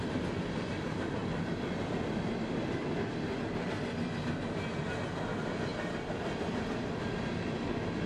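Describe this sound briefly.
A long CSX coal train of hopper cars rolling past close by: steady noise of steel wheels running over the rails.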